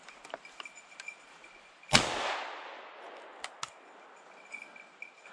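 A single shotgun shot about two seconds in, sharp and loud, its report dying away through the forest over about a second: a hunter firing at a grouse flushing from the trees. Two sharp clicks follow about a second and a half later.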